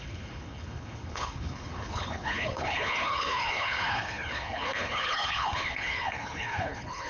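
A single sharp crack of a softball bat striking the ball about a second in, followed by spectators yelling and cheering.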